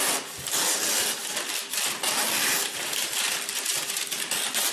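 Baking paper crinkling and rustling as it is handled, a dense run of irregular crackles.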